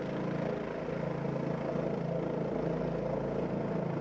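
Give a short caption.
Rotorcraft in flight.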